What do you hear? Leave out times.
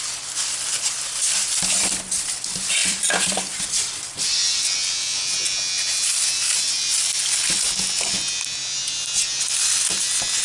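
A steady low electrical buzz and hiss.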